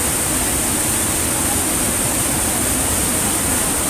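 Small river waterfall rushing steadily over a rock ledge into a pool, an even wash of white-water noise.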